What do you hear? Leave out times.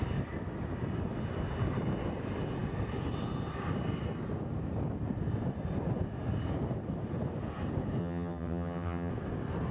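Airbus A330-243's Rolls-Royce Trent 700 turbofan engines running as the airliner rolls along the runway after landing.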